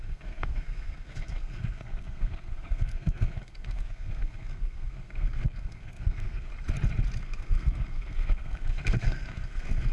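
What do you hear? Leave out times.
Mountain bike riding fast over a rough, stony trail: a constant rumble of tyres on gravel, with frequent knocks and rattles as the wheels strike rocks, and wind buffeting the microphone.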